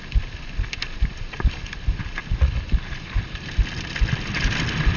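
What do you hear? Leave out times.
Full-suspension mountain bike rolling fast down a dirt trail, rattling and knocking over bumps.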